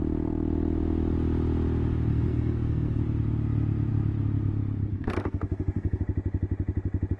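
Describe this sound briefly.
Honda motorcycle engine running steadily as the bike slows.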